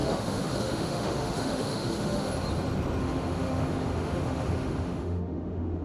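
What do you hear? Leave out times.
Modern sawmill lumber-handling machinery running.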